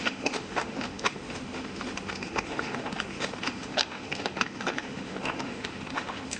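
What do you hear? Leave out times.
Close-miked chewing and biting of sweet-and-sour shrimp in glutinous rice batter: wet mouth sounds with frequent small crunches and clicks, the batter gone soggy and less crisp than usual. A steady low hum runs underneath.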